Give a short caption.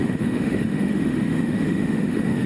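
Twin-motor Grand Cruiser RC model plane in flight, heard from its onboard camera: a steady rush of propeller and wind noise with a thin, high motor whine that steps up slightly in pitch a couple of times as the throttle changes.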